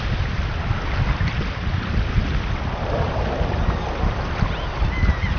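Wind buffeting the microphone over the steady rush of a fast, choppy river.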